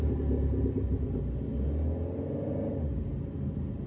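Car running, heard from inside the cabin: a steady low rumble, with a slight rise and fall in pitch around the middle.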